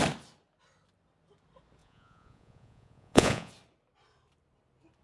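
A 16-inch pearlised latex balloon bursting as it is blown up past its limit: two sharp, loud pops, the first just after the start and the second about three seconds later.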